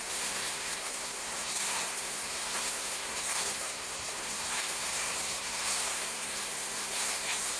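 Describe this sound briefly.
Thick curry masala sizzling in a frying pan as a spatula stirs it.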